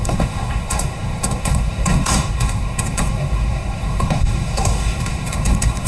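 Typing on a computer keyboard: irregular key clicks in small runs, with one louder keystroke about two seconds in.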